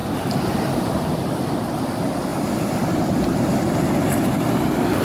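Sea surf washing and rumbling, mixed with wind on the microphone; it swells slightly about half a second in and then holds steady.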